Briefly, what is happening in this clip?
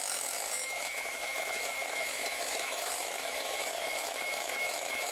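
Electric hand mixer running steadily, its beaters whirring through batter in a glass bowl, with a steady high whine from the motor.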